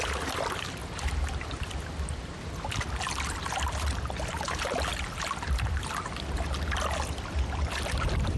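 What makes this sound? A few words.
waves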